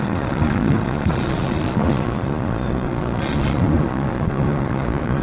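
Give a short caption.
Heavy truck's diesel engine running steadily, with two short hisses of compressed air and a few sharp knocks, as when a tractor unit couples to a trailer.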